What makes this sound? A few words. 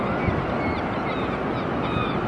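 bird flock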